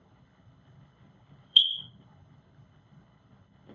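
A smoke detector gives a single short, high-pitched chirp about two seconds in, which dies away quickly. It is the low-battery warning chirp: its owner thinks the detector needs a new battery.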